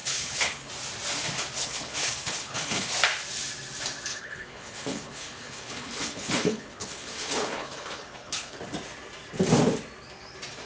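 Styrofoam packing blocks rubbing and squeaking as they are handled and pulled apart, with plastic and tissue wrapping rustling around the unpacked statue pieces. One louder handling noise about nine and a half seconds in.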